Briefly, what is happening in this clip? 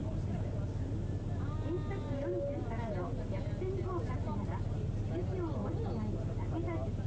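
Nissan Diesel KC-RM bus's FE6E inline-six diesel running at a low, steady pitch, heard from inside the cabin. Voices are heard over it throughout.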